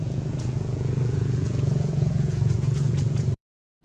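A motor engine running steadily with a low drone. It cuts out completely for a moment near the end, then carries on.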